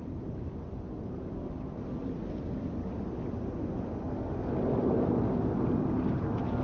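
Boeing 747-400D's four turbofan engines at takeoff thrust as the jet climbs out: a steady low rumble that grows louder about four and a half seconds in as the aircraft comes closer.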